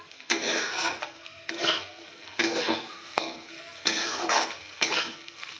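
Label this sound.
stirring spoon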